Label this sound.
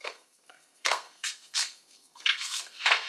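object handling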